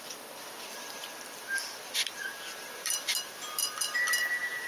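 A tiny dog's paw and kibble clinking against a stainless steel food bowl: a few sharp ticks, the loudest about two seconds in, with the bowl ringing on briefly after some of them.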